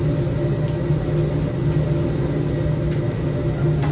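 Room tone: a steady low hum with no distinct events.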